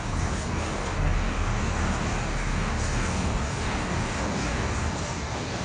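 Steady wind rush and low rumble on the microphone of a rider on an open chairlift.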